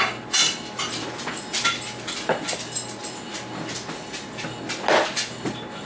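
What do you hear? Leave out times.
A baby knocking a plastic cup against a plastic high chair tray: irregular knocks and clatters.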